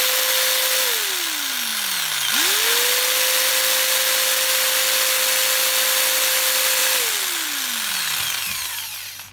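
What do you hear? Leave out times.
Makita-labelled 750 W corded jigsaw running unloaded, triggered on in several runs.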